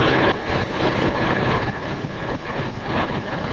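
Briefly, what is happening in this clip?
A vehicle engine running steadily.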